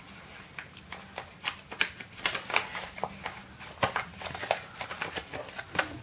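Folded paper instruction leaflet being handled and unfolded, crackling and rustling in a run of quick, irregular crinkles.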